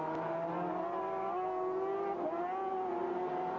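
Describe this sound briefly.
Racing sidecar outfit's 500cc two-stroke engine running hard at high revs, its note dipping and rising several times as it is driven around the track.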